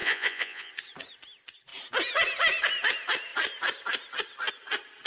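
Laughter in a rapid run of short, high-pitched bursts, with a brief pause about two seconds in.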